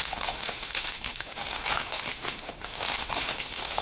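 Paper wrapper of a 1989 Topps baseball card wax pack crinkling and tearing as it is peeled open by hand, a dense run of irregular crackles.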